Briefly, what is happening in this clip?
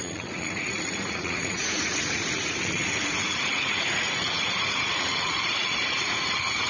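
A ČD class 362 electric locomotive and its passenger coaches running into the platform, the rumble of wheels on rails growing louder as it comes near.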